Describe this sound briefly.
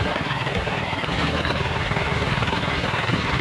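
A motor vehicle's engine running steadily while driving along a rough gravel track.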